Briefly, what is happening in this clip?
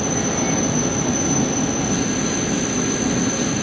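Lathe grooving a 42CrMo4 steel workpiece with a Walter carbide grooving insert.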